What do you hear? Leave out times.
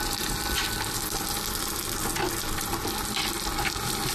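A tempering of mustard seeds, dals, chillies and curry leaves sizzling and crackling in hot oil in a small pan, stirred with a metal spoon.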